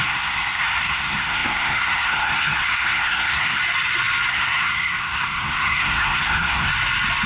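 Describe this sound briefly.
Steady hiss of car tyres spraying through water on a rain-soaked road, mixed with the rain itself.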